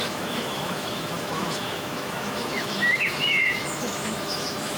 at the entrance to the funicular, center of Zagreb - layers of history
birds, pedestrians, trams, funicular (120 years old, one of the shortest in the world)